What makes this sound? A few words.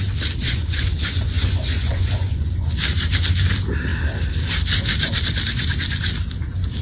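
plant fibres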